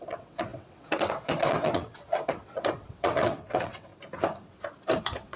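Plastic parts of a top-loading washing machine's control-panel housing knocking and clattering as they are handled and fitted: a quick series of sharp knocks in several clusters.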